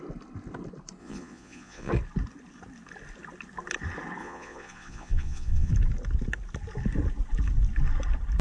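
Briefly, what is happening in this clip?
Underwater camera sound of water moving and bubbling.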